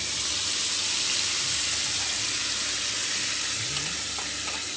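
Hot oil sizzling steadily in a small wok around fried mackerel as a fish-sauce, sugar, garlic and chili sauce is poured over it.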